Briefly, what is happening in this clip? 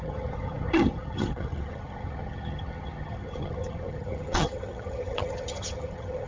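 Steady electrical hum of an induction cooktop running under the pan. A couple of sharp clanks of a lid or utensil against the pan stand out over it.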